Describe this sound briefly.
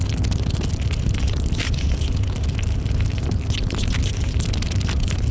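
Close-miked eating: wet chewing and mouth smacking, with many small clicks and sticky squelches as fingers pull apart curried chicken and rice. A steady low hum runs underneath.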